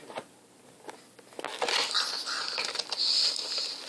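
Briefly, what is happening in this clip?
A pug in a cardboard box biting and tearing at the cardboard: crinkling, rustling scrapes with sharp cracks now and then.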